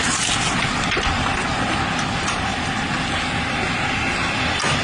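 Steady roadside background noise, with a few light clicks and one sharper click near the end.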